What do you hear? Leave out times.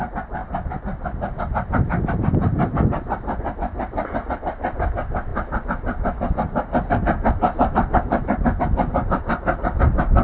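LMS Black Five 4-6-0 steam locomotive 45231 working hard up a steep gradient with a heavy train. Its exhaust beats come rapid and even and grow louder as it approaches.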